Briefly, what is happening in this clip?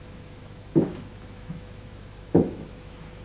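Footsteps of a man in shoes climbing a wooden staircase.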